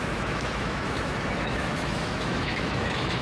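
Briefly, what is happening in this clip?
Steady, low outdoor rumble with no clear source, such as wind or distant traffic.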